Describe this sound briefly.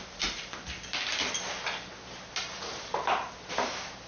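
A dog sniffing its way along a line of cardboard egg cartons on a scent-detection search, in a string of short snuffles, with light knocks and scuffs as the cartons are nudged and its paws move on the floor.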